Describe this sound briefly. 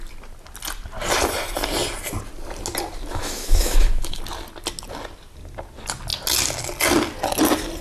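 Two people eating by hand, close to the microphone: chewing and biting, with many sharp, irregular clicks and mouth smacks.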